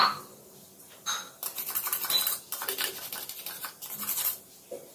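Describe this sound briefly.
Kitchen knife blade scraped back and forth over the unglazed rim of an upturned ceramic mug to sharpen it.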